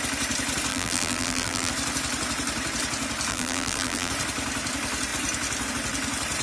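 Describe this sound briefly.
Kentavr MB 1010DE-6 heavy walk-behind tractor's single-cylinder diesel engine running steadily as the machine drives along.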